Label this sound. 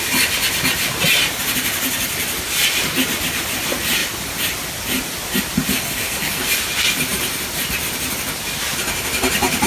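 pencil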